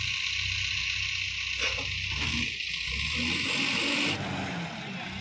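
Case 770EX backhoe loader's diesel engine running under work, its note shifting about one and a half to two and a half seconds in. A loud, steady high hiss lies over it and cuts off suddenly about four seconds in.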